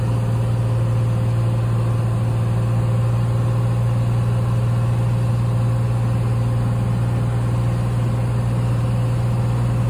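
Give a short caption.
Cessna 182's piston engine and propeller droning steadily in flight, heard inside the cabin as a constant low hum.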